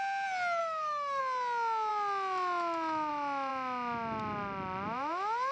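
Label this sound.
fire siren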